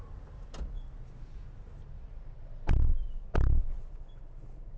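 Car doors shutting: two heavy thumps about two thirds of a second apart, after a lighter click, over a steady low rumble.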